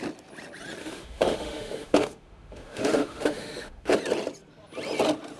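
Electric 1/10-scale RC rock crawler's motor and gearbox whirring in several short bursts as it is driven against rock, with its tyres scrabbling on rock and dirt.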